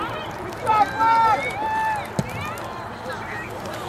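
Several voices shouting and calling out from the rugby sideline and pitch, loudest about a second in, with one sharp knock about halfway through.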